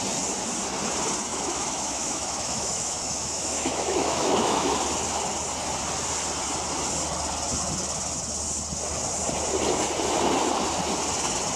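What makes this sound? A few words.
waves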